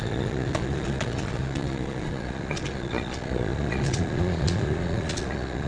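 Two hens preening and shuffling on a plastic milk crate: faint, scattered light clicks, about eight in all, over a low steady hum.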